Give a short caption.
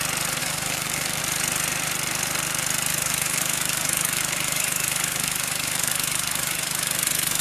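Small petrol engine of a Rotakt walk-behind mower running steadily under load as it cuts tall grass.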